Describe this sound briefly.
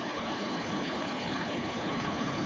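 Airbus A330-223's Pratt & Whitney PW4000 turbofans running at taxi idle: a steady rushing hum with a high, even whine.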